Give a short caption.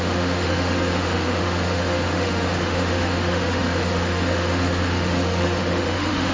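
Heavy farm tractor's diesel engine running steadily at low revs.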